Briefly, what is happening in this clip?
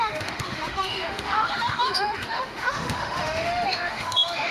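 A basketball being dribbled and bounced on a hard court, a string of sharp knocks, amid the voices of players and spectators talking and calling out.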